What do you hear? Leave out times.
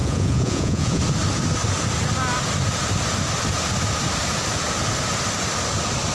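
Floodwater rushing through the open gates of a dam spillway, a loud, steady roar of churning whitewater, with wind on the microphone.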